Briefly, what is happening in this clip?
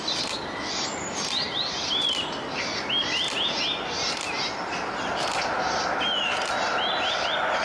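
Small birds chirping repeatedly over steady outdoor background noise.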